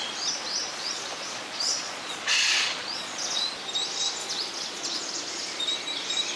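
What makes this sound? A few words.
bird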